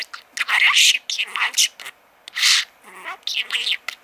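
Budgerigar chattering in a string of short, high, whispery bursts, with a brief pause about halfway through.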